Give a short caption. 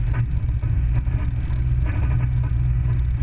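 Vehicle driving slowly along a gravel track: a steady low engine drone with scattered small knocks and rattles.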